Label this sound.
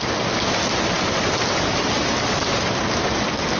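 rain sound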